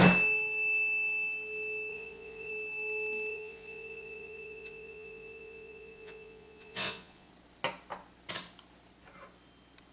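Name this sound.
tuning fork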